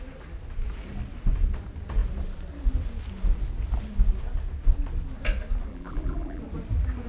dry landscape garden, Kodai-ji, Kyoto - graveled ocean
gardens sonority, veranda
white and violet parasols
hundred of them
stacked into rain grayish gravel ocean
november, time to take longer path
Kyōto-shi, Kyōto-fu, Japan, 9 November 2014